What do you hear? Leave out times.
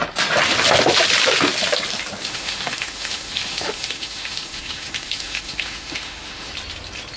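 Birds calling in a garden.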